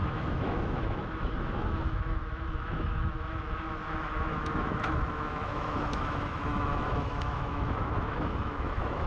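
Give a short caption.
Wind rushing over a bicycle-mounted action camera's microphone while riding, with a steady hum underneath.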